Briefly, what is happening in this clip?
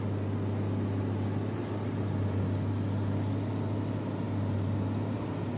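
Railway track tamping machine at work, its diesel engine running in a steady low drone that does not change.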